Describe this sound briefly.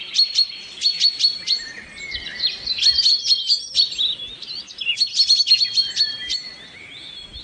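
Several songbirds singing and calling in quick repeated notes and trills. The chorus grows denser.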